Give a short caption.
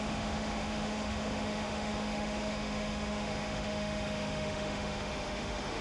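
Kawasaki Versys 650's parallel-twin engine running at a steady cruise, with wind and road noise from riding at speed.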